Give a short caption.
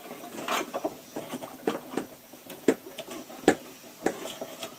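Scattered small clicks, taps and scrapes of thick 6-gauge cables being handled and worked into the terminals of a wall-mounted solar charge controller.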